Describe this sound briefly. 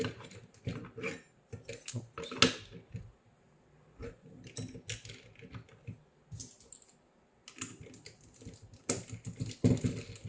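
Irregular small clicks and taps of a precision screwdriver turning screws into a 3D-printed plastic motor clamp and bracket.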